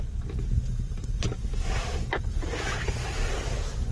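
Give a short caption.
Handling at a wooden cutting board while raw meat slices are laid out and a cleaver and plastic bottle are set down.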